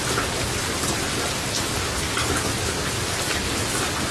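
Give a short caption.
Steady rain falling: an even hiss with many separate drops ticking on a surface.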